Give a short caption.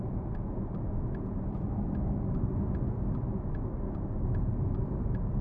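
Steady tyre and road noise inside the cabin of a Porsche Taycan Turbo S electric car driving on a wet road.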